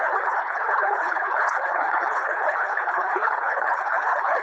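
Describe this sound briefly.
Shallow river water rushing and rippling steadily over and around a concrete ledge.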